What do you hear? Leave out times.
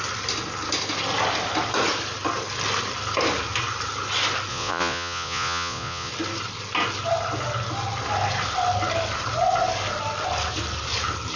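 Mutton curry sizzling and bubbling in a stainless steel pot as its liquid cooks down.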